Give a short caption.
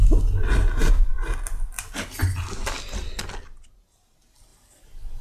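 Round knife slicing through leather, trimming the excess lining from around a sheath piece: repeated scraping cuts with dull knocks against the bench.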